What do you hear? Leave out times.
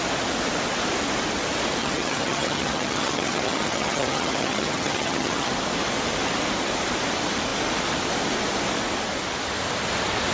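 A large river waterfall and the whitewater rapids below it, rushing loudly and steadily.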